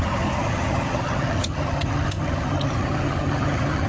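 Excavator's diesel engine running steadily with a low, even drone. Four short sharp clicks come close together about two seconds in.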